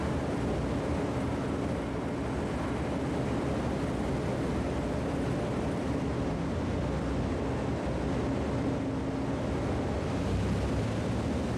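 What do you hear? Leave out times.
Steady heavy-machinery noise on a machine-shop floor: a continuous low hum and drone.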